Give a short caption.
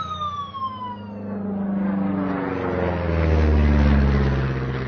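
Ambulance siren.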